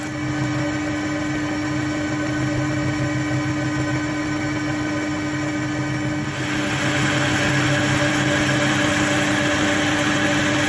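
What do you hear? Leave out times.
Metal lathe turning a 4140 steel bar with a carbide insert.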